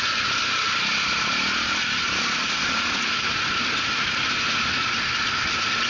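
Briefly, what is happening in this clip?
KTM 400 EXC dirt bike's four-stroke single-cylinder engine running at a steady pace on a trail ride, recorded on board.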